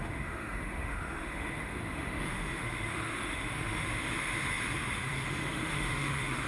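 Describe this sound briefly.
Steady wind noise rushing over the microphone of a paraglider in flight, with a variometer's faint short beeps repeating and shifting in pitch as the rate of climb changes.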